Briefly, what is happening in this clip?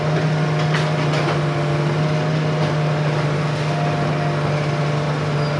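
Hitachi tracked excavator's diesel engine running steadily as the machine travels away, with a constant low hum and scattered sharp clanks.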